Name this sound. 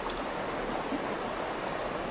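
stream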